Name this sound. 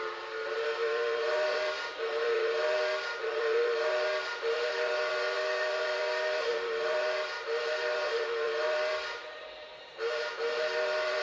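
steam whistle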